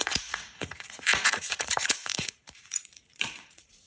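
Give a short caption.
Close-up crinkling and rustling of a Kinder Joy toy's paper wrapper and folded leaflet being handled and unfolded, broken by small sharp clicks of hard plastic from the capsule and toy.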